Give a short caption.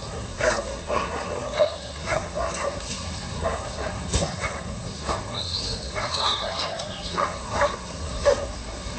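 Dogs barking and yipping in short, repeated high calls.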